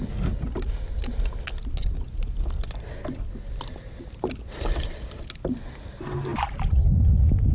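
Scattered light clicks and taps of fishing pliers and a lure's hooks while a northern pike is unhooked over a landing net. A heavier low rumble comes in near the end.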